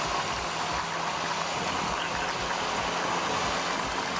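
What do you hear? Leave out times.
Honda CB400 Super Four's inline-four engine running at a steady pitch while riding, heard on board under a constant rush of air and road noise.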